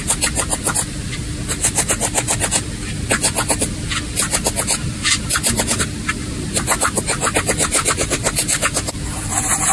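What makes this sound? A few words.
paintbrush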